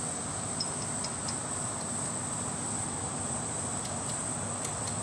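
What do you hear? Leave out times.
Steady, high-pitched trilling of crickets, with a handful of sharp clicks scattered through it.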